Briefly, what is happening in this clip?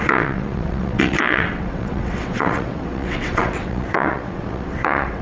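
Chef's knife chopping vegetables on a wooden cutting board.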